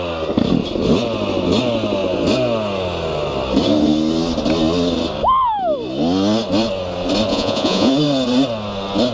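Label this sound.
dirt bike engine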